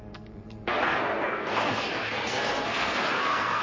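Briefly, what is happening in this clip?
Heavy, continuous automatic gunfire from several guns in a shootout.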